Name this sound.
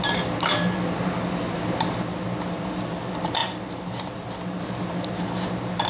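hand tools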